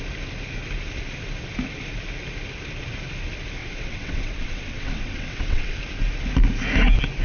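Shallow river current rushing close to the microphone. Near the end come two loud splashes as a steelhead trout is lowered back into the water.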